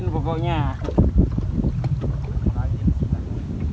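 Steady low rumble of a small boat running on choppy water, with wind buffeting the microphone in irregular low thumps. A voice calls out briefly in the first second.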